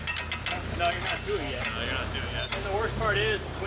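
An off-road vehicle's engine running at low speed, with a few sharp clicks and knocks in the first second and indistinct voices over it.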